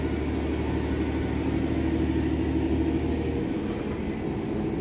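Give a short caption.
Excavator's diesel engine running steadily.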